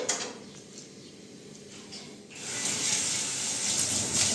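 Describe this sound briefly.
A few knocks and clatters.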